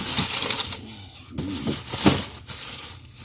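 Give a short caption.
Plastic bags crinkling and rustling as vegetables are rummaged through in a refrigerator's crisper drawer, with a couple of sharper bumps later on.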